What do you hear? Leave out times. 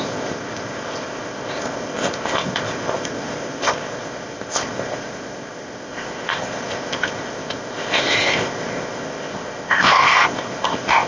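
Hand-handling noises of an upholstery cover being fitted over a metal seat base frame: irregular clicks and knocks of the frame and its plastic parts, with rustling and scraping of the cover material.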